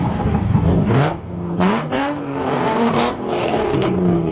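Sports car engines revving as the cars pull away, the pitch rising and falling, with a few short sharp cracks between the revs.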